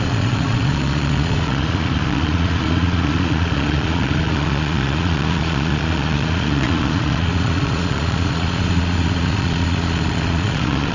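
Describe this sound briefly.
Diesel engine of an Oliver pulling tractor running at a steady fast idle through an upright open exhaust stack.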